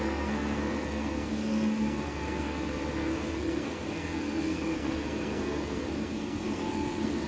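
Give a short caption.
Vertical machining centre running.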